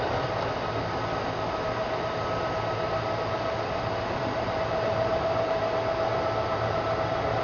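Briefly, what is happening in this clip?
Kintetsu 1000 series electric train running, its motor and gear whine climbing slowly in pitch as it gains speed, over a steady rumble of wheels on rail.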